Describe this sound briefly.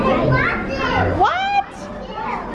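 Young children's voices chattering and squealing.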